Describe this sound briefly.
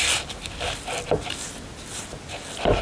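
Spatula scraping creamed butter and sugar off the sides of a mixing bowl, irregular scrapes with sharp knocks as it taps against the bowl.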